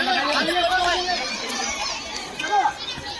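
Many boys' voices shouting and talking over one another: players and student spectators calling out during a kabaddi raid. The voices thin out somewhat in the second half.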